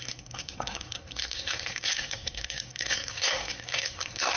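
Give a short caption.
Foil wrapper of a Topps Chrome trading card pack crinkling and tearing as it is opened by hand, in irregular crackles.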